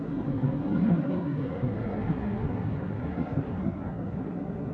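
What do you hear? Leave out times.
Steady engine and road noise heard from inside a moving vehicle's cabin: a constant drone with a few steady humming tones, and faint voices now and then.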